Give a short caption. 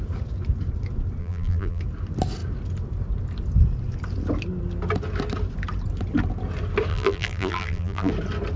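Water trickling and dripping, with scattered small splashes and knocks, as a wet nylon fishing net is hauled over the side into a small boat.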